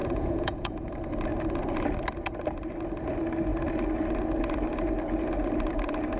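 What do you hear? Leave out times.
Mountain bike riding on an asphalt road: a steady rush of wind noise and tyre hum, with several sharp knocks and rattles from bumps.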